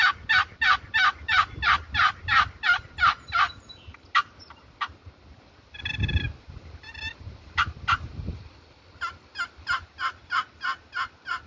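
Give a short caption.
Purpleheart-over-black-limba short box turkey call.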